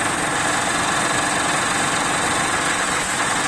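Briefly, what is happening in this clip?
A small engine runs an organic-waste chopper with a 12-blade cutter.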